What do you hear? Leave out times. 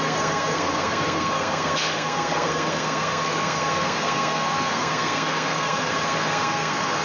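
Hardwood sawmill headrig running: the log bandsaw and its log carriage working a hardwood log, a steady loud machinery noise with a constant high whine and a low hum.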